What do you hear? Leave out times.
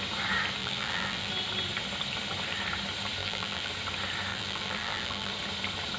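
Khajuri dough pieces deep-frying in hot oil in a kadhai: a steady bubbling sizzle. A wooden spatula stirs them.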